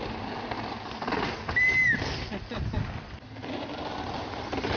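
Downhill mountain bike rattling over a dirt track, with a few knocks and spectators' voices. Two short high whistle-like tones sound, one about two seconds in and another near the end.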